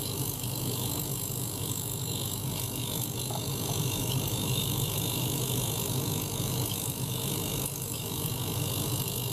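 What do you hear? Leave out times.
Small household ultrasonic cleaner running with water in its stainless tank, a steady buzz with a hiss over it.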